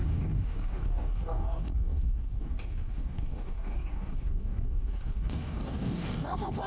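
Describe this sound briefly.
Motorcycle ride through traffic: loud wind rumble on the microphone over the bike's running engine and surrounding traffic.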